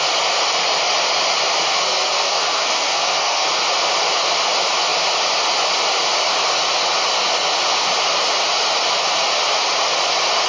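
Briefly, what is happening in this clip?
Steady FM static hiss from a Kenwood handheld 2-metre amateur radio with its squelch open. The loud rush of noise starts as the space station's voice transmission drops out and means no signal is being received between transmissions.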